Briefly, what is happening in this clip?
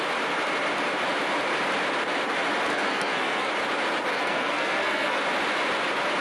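A B-52 bomber's jet engines and rushing air in flight, heard from inside the aircraft: a steady, unbroken noise with a faint constant whine in it.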